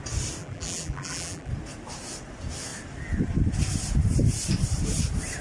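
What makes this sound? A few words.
scraping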